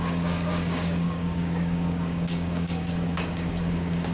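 Corn cob roasting over a low gas-stove flame: several short sharp crackles and clicks, the loudest about two and a half and three seconds in, over a steady low hum.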